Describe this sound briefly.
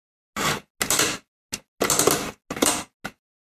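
Plastic BN-1-003 signal lanterns handled in both hands while their light modes are switched.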